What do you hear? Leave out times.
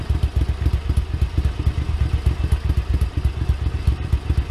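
Ducati 900SS bevel-drive 864 cc air-cooled 90-degree V-twin engine running steadily, a fast even beat of exhaust pulses.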